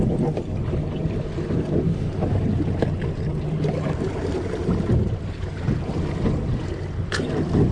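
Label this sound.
boat engine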